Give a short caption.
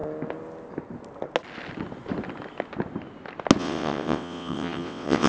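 Neighbourhood fireworks going off in the distance: scattered sharp pops and bangs.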